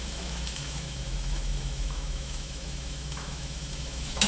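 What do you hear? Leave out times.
Food frying in a hot pan, sizzling steadily, with about five sharp knocks of a utensil against the pan.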